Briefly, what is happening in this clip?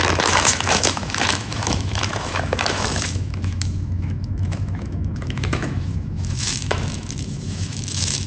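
Plastic candy bag crinkling loudly as gloved hands pull it open.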